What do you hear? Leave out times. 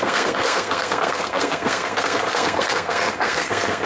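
About five litres of beer wort sloshing and splashing inside a ribbed plastic jug used as a fermenter, shaken hard by hand in a rapid, rhythmic churning. The shaking aerates the wort, dissolving oxygen for the yeast before pitching.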